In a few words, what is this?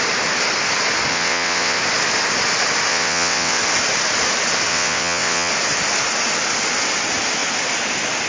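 stream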